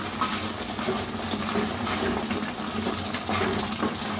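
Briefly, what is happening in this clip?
Chopped tomatoes sizzling and bubbling in oil in a frying pan as they cook down in their own juice for tomato thokku, with a spatula stirring and scraping, heard as scattered clicks over a steady hiss.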